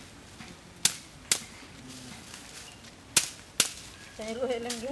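Four sharp cracks in two pairs, each pair about half a second apart, then a short call with a wavering pitch near the end.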